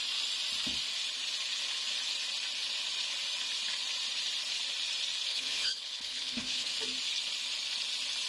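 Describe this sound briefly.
Boneless chicken pieces sizzling steadily as they sear in hot oil and ginger-garlic paste in an aluminium pot, with occasional light knocks of a wooden spoon stirring against the pot.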